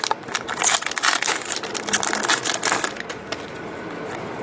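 Trading cards and pack wrappers being handled: a quick run of crinkling, rustling and clicking as cards are slid and flipped in the hands, dying down after about three and a half seconds.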